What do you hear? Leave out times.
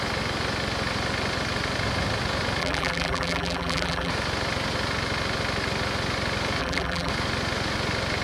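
Level-crossing warning bells ringing steadily while the barriers are down, over the low, steady sound of waiting road traffic with engines idling.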